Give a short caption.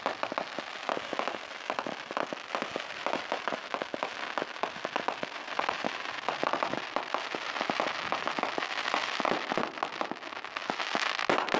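Aerial fireworks going off.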